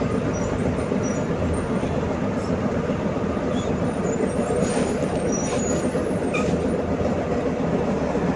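PAZ-32054 bus's V8 petrol engine, running on LPG, heard from inside the passenger cabin: a steady low engine and cabin rumble with no rise or fall in pitch.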